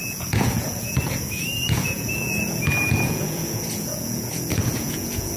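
Night insects keeping up a steady high-pitched drone, with scattered sharp thumps every second or so.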